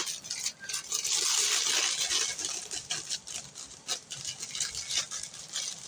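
Scratchy rustling with small clicks from hands handling the wet fishing-bait mixture and its container, loudest near the start and again about one and a half seconds in, then fading.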